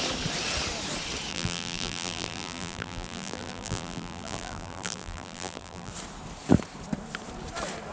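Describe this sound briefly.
FTX DR8 short-course RC truck with a Max8 brushless ESC and motor combo on 6S, launching hard across grass.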